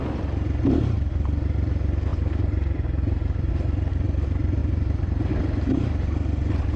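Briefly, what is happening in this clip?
Crossfire HJ250 dirt bike's engine running at a steady throttle while the bike is ridden, with wind and road noise. Loose rattles and clatter come in as it rides over a rough, stony track.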